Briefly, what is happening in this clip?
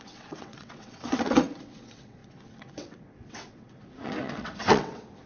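Someone rummaging at a wooden cabinet.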